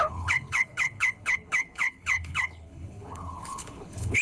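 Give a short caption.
Javan myna (jalak kebo) calling.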